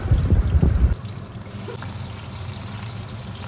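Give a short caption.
Sliced onions sizzling in hot oil in a pan: a steady frying hiss.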